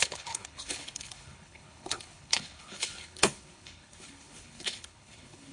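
Cleaver chopping raw, skinned frog on a round wooden chopping board: about seven uneven, sharp knocks, the loudest about three seconds in.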